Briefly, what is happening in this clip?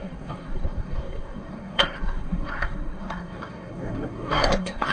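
Irregular scraping and clicking of metal parts as a pitless adapter's flange and external gasket are worked onto the hole in a steel well casing, over a steady low hum.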